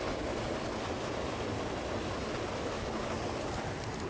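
Steady rushing of water pouring over a dam spillway, an even hiss with no break.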